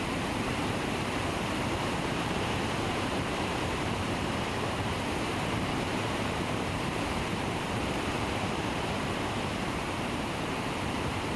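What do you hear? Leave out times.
Steady rushing of airflow over a camera mounted on the wing of a flexwing microlight trike in flight.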